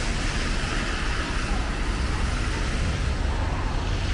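Steady street noise from road traffic, with a low rumble and an even hiss.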